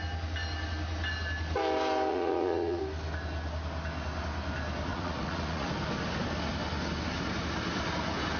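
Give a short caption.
Diesel locomotive air horns blowing about five long chord blasts.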